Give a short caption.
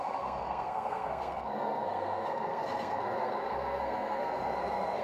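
Radio-controlled scale cement mixer truck running: a steady, loud truck-like engine and mechanical noise.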